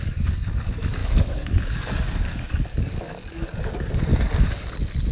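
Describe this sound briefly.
Mountain bike being ridden over rough trail: steady wind on the microphone.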